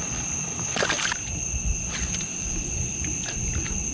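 Night insects calling in a steady high-pitched drone, with one sharp click about a second in.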